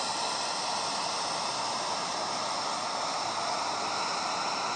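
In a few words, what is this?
jet engine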